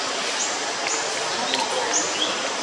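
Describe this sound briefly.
Outdoor tree-canopy ambience.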